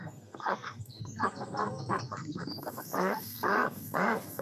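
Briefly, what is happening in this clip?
White domestic ducks quacking.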